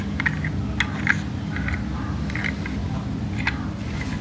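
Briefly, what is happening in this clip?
Scattered light clicks and rattles of a toy passenger-train coach being handled and turned over in the hands.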